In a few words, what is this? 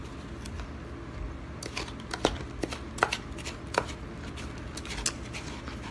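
chewing ice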